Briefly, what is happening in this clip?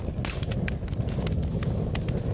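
Wood fire crackling: irregular sharp pops and snaps over a low, steady rush of burning flames.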